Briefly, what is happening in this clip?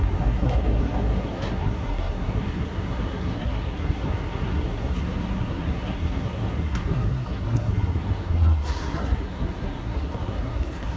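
Inside a moving coach bus: steady low rumble of the engine and road noise, with a faint whine that comes and goes and a few brief knocks from bumps.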